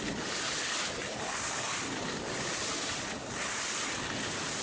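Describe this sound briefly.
Wind buffeting the microphone with the steady hiss and scrape of carving on packed snow during a fast downhill run, loud throughout with many short flutters.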